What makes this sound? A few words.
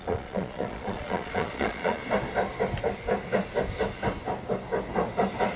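steam locomotive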